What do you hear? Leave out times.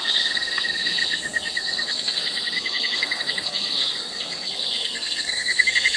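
Chorus of insects chirping.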